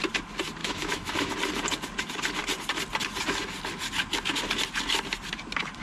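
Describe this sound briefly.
Quick, irregular scrubbing strokes of a toothbrush on the plastic gate (flapper) valve of a Thetford RV toilet, scouring off mineral deposits.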